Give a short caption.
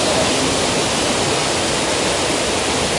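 Steady rush of water pouring through a stone sluice channel.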